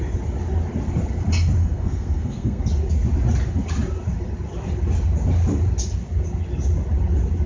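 Steady low rumble inside a moving train carriage, with a few sharp clicks about two seconds apart.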